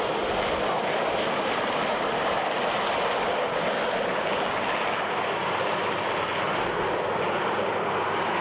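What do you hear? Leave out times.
Sikorsky VH-3D Sea King helicopter, Marine One, lifting off and climbing away: a loud, steady din of twin turbines and rotor.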